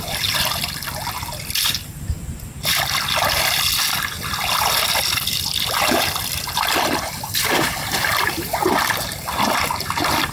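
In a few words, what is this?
water splashing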